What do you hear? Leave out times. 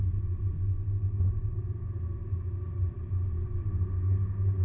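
Inside the cabin of a moving Perodua Bezza on a wet road: the steady low rumble of its 1.3-litre 1NR-VE four-cylinder engine mixed with tyre and road noise, with a few sharp clicks scattered through it.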